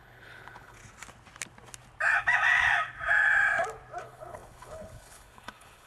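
A rooster crows once, starting about two seconds in: a loud call of nearly two seconds with a short break in the middle. A few quieter short calls follow.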